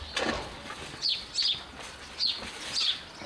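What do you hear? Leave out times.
A small bird chirping over and over, short high falling chirps that often come in pairs.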